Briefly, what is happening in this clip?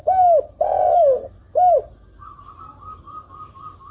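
Spotted dove cooing.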